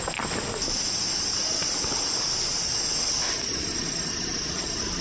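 A steady, high-pitched chorus of forest insects such as crickets or cicadas, growing louder about a second in, with a few light clicks at the very start.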